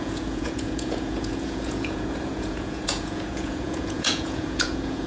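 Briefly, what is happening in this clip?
Eating at a table: scattered sharp clicks and taps of chopsticks and a spoon against small ceramic bowls, with soft chewing between them. A steady low hum runs underneath.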